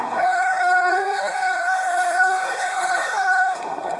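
A single long, held shout or call from a voice close to the microphone, gliding up at the start, holding one pitch for about three seconds and dropping off near the end, over crowd noise in a gym.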